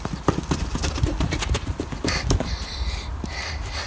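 Footsteps of a child jogging on the spot on grass: a quick, even run of soft thuds.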